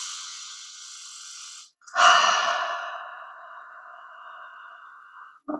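A woman breathing deeply through hands cupped over her nose and mouth, taking in the scent of an oil rubbed on her palms: a long breath of about two seconds, then a louder sighing breath that fades away over about three seconds.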